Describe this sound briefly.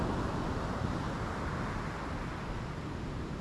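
Surf breaking on the beach.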